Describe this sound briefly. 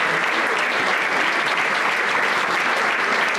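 Audience applauding steadily: dense, sustained clapping from a full hall.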